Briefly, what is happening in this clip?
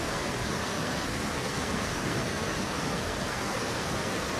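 Mountain torrent rushing over boulders in white-water rapids: a steady, unbroken rush of water.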